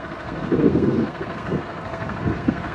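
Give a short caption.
Single-cylinder diesel engine of a walking tractor running steadily as it works through a flooded paddy, with louder, rougher stretches coming and going through much of it.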